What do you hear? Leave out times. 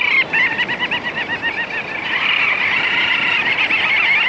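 Breeding colony of little auks calling on a sea cliff: many birds overlapping in a dense chatter of short, quickly repeated rising-and-falling calls.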